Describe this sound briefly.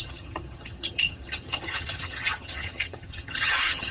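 Eating by hand: puffed, deep-fried luchi being torn with the fingers and bitten, giving soft tearing and crinkling with small wet clicks of mouths and fingers.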